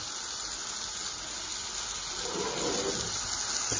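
Onions, mint and coriander frying in oil in a pot, a steady sizzle under the heap of chili powder and garam masala just added.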